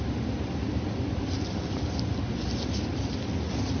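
Steady low background hum, with a few faint soft clicks and rustles about one and a half to two seconds in from a comb and gloved hands handling a section of hair.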